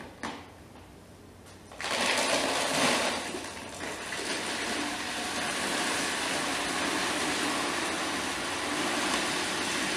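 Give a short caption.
About 7 kg of frankincense (Boswellia sacra) gum-oleoresin poured from a bag into the still's pot of near-boiling water.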